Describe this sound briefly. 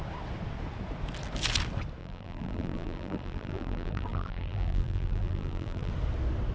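Wind buffeting the camera microphone: an uneven, rumbling rush of air.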